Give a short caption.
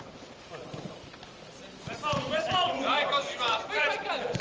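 Football players shouting to one another during play, with scattered sharp thuds of the ball being kicked on artificial turf.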